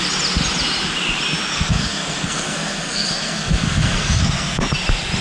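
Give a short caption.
Small birds chirping and whistling in short repeated calls over a steady outdoor hiss.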